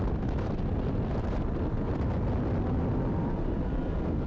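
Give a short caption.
Heavy wind rush buffeting the microphone on a Kawasaki ZX-10R ridden at about 120–130 km/h, with the bike's inline-four engine running steadily underneath.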